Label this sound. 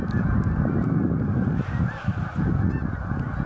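goose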